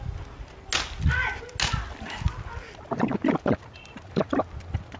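Two sharp knocks of a hatchet striking a weave of thin withies, about a second apart, followed by softer clicks and rustles as the rods are handled.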